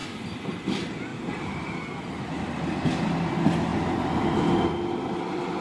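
Narrow-gauge diesel locomotive rolling slowly past at low power, its engine drone growing louder as it nears, with a few sharp clanks from the running gear.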